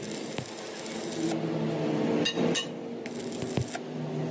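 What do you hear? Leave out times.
Metalwork on a truck front axle.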